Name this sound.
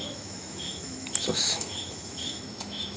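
cricket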